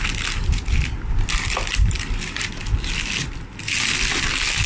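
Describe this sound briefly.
A cardboard box and its packaging being opened and a plastic carrier lifted out.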